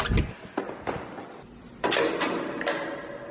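A few knocks and clicks, then a louder metallic clatter about one and a half seconds in that rings on briefly and fades, and another click: the folding metal scissor gate of an old cage lift being worked.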